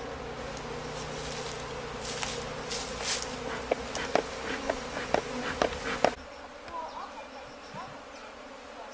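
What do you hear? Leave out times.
Honeybees buzzing in a steady dense hum, a colony stirred up as it is moved from a log hive into a box hive.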